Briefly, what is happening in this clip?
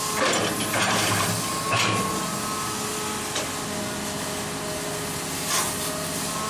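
Hitachi Zaxis 200-1 hydraulic excavator's diesel engine and hydraulics running steadily under digging load, a constant drone with a humming whine.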